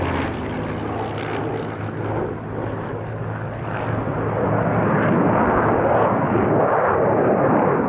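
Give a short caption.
Display aircraft in flight.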